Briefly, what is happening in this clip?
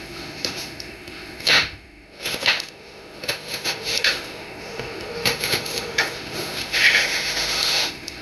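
Serrated kitchen knife slicing a green chili pepper on a plastic cutting board.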